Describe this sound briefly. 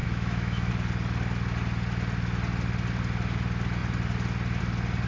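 Belsaw circular sawmill running steadily, driven off a tractor's PTO shaft: an even engine drone with the saw and drive turning, no change in pitch or level.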